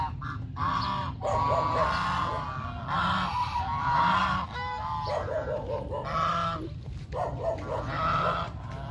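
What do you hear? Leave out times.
Flock of white domestic geese honking loudly.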